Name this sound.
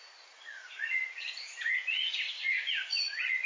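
bird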